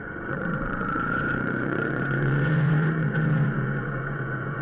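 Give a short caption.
Rieju Marathon Pro supermoto's engine running under way, its pitch rising and falling with the throttle several times.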